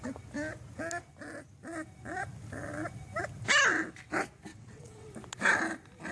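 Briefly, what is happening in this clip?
Three-week-old chocolate Labrador Retriever puppy growling and yipping in play: a string of small growls and squeaky yips with a few sharper barks.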